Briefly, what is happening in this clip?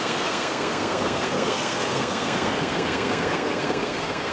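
Sea surf washing against a rocky shore: a steady rush of water that swells and eases slowly.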